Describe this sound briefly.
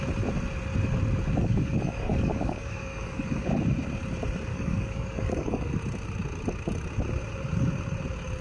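John Deere 5310 diesel tractor engine running as the tractor works through deep mud, with a thin steady whine over the engine note.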